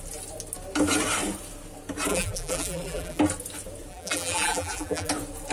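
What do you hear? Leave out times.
Spatula stirring and scraping chicken and sliced onions around a frying pan.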